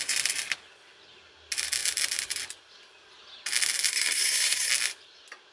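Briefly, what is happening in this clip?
TITANIUM Easy-Flux 125 flux-core wire welder arc crackling in three separate welds.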